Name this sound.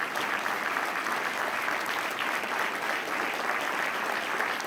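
applause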